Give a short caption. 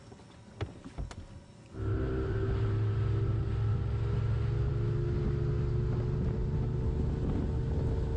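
A bass boat's outboard motor running at speed: a loud, steady drone with wind and water rushing past.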